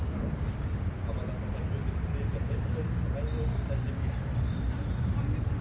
Isebek-Kanal, Kaiser-Friedrich-Ufer, Hamburg, Deutschland - canal ambience
Isebek-Grünzug, green stripe along Isebek canal, late morning in spring, ambience /w birds, siren, someone making a phone call, remote traffic, two paddlers, pedestrians
(Sony PCM D50, Primo EM172)
22 April 2022